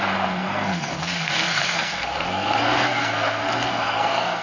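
Lifted Jeep Cherokee XJ driven hard off-road, its engine revving up and down a few times, over the hiss and spatter of its big mud tyres churning loose dirt and brush.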